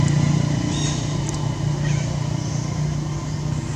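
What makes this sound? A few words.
vehicle engine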